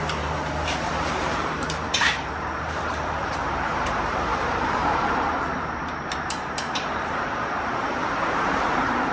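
A few light metallic clicks and taps from a wrench on bolts under a lifted car, over a steady background hiss.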